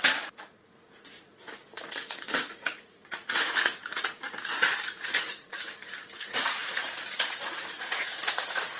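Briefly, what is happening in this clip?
Metal springform pan clinking and clattering as it is unlatched and handled, with sharp knocks and stretches of crinkling aluminium foil as the cake on its foil is moved onto a plate.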